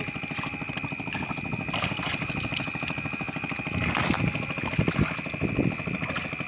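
Water splashing and sloshing as a large net is hauled through a pond. Under it runs a steady, pulsing low drone like a running engine and a continuous high tone.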